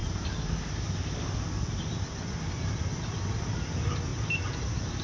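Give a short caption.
Outdoor ambience: a steady low rumble with a faint, even, high-pitched insect drone above it.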